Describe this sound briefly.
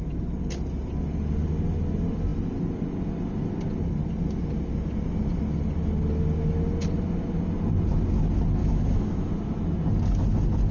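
Road and engine noise inside a moving car's cabin.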